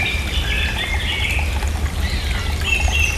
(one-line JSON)
{"title": "bei silkerode - im wald", "date": "2009-08-08 22:33:00", "description": "Produktion: Deutschlandradio Kultur/Norddeutscher Rundfunk 2009", "latitude": "51.57", "longitude": "10.38", "altitude": "239", "timezone": "Europe/Berlin"}